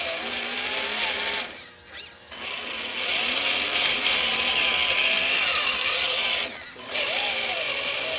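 Electric drive motor and gearbox of a radio-controlled scale crawler whining steadily as it drives, heard close up from a camera mounted on the model. The whine stops for a moment about one and a half seconds in and again briefly later on, then picks up again.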